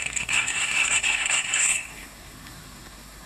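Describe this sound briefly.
A thin piece of metal knocking and scraping on a hard surface, ringing with a high metallic tone.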